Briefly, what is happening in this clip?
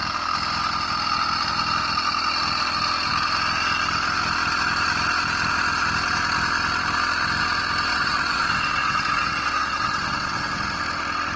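80cc air-cooled two-stroke bicycle engine kit idling, its speed wavering slightly; the engine is new and still being run in.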